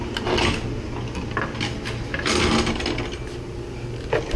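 Scattered clicks, knocks and rustles of a handheld camera being carried on foot, the loudest knock about half a second in, with a low rumble near the end.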